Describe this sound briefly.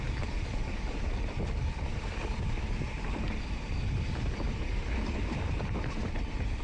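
Mountain bike being ridden over a rough trail: tyres rolling on dirt and rock, with the bike rattling over the bumps and a steady wind rumble on the microphone.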